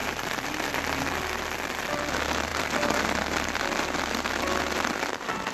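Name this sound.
rain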